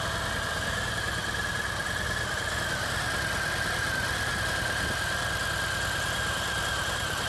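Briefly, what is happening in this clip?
A Harley-Davidson Sport Glide's 1745cc Milwaukee-Eight V-twin idling steadily, with a steady high tone above the engine note.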